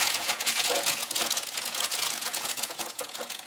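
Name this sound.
parchment paper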